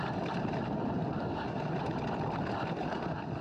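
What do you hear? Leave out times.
Dirt bike engine running steadily as the bike is ridden, with wind buffeting the action camera's microphone.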